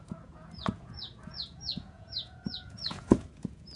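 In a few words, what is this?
bird chirping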